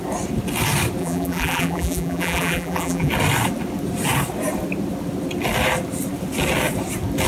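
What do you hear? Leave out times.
Stainless-steel pineapple corer being twisted down through a whole pineapple.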